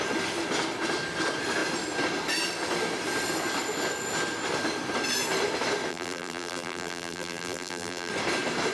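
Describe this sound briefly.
Freight train of covered hopper and grain cars rolling steadily past, its wheels clacking over the rail joints. A thin steady high tone runs under the rolling noise.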